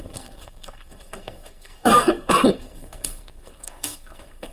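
A woman coughs twice in quick succession about two seconds in, after a sip of spicy chili broth. Near the end there is a single sharp click as her ceramic soup spoon goes back into the bowl.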